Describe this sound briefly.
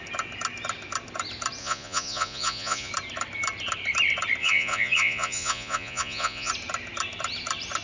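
A clock ticking steadily and evenly.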